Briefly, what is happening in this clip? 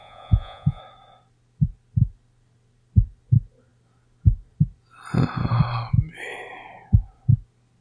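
Heartbeat, a slow steady lub-dub of soft low double thumps, under slow quiet breathing.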